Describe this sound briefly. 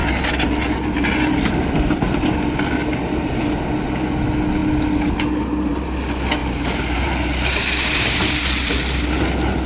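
Hyundai crawler excavator running steadily, its diesel engine humming under a steady whine, while its bucket scrapes and pushes crushed stone with scattered crunching and knocking of stones.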